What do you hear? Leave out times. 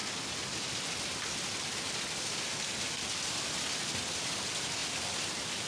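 Underground cave waterfall pouring steadily onto rock: a constant, even rush of falling water.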